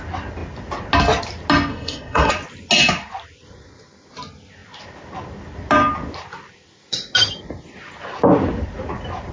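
Serving spoon clinking and scraping against a pot and a ceramic plate as mung bean stew is spooned onto rice: a string of separate short clinks and knocks with quiet gaps between them.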